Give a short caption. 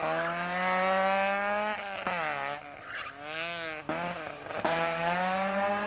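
Group N Vauxhall Astra GSi rally car's four-cylinder engine revving hard through the gears, its pitch climbing and dropping with each shift and swinging rapidly up and down through the corners.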